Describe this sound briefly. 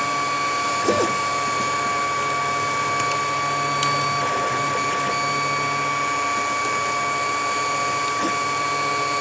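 Fa)(a 3D open-hardware 3D printer printing, its stepper motors giving a steady high whine.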